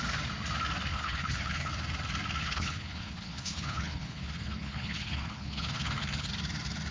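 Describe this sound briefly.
CC201 diesel-electric locomotive running as it pulls away during shunting.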